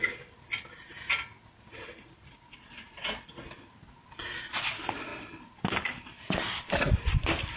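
Light metallic clicks and knocks of a lug nut being run onto a wheel stud by hand to hold a new brake rotor against the hub. The clicks are sparse at first and come thicker and louder in the second half.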